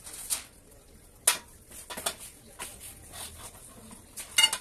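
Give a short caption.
Metal shelf parts (painted steel frame rails and a mesh shelf panel) being handled and set down: a string of separate clanks, scrapes and rattles.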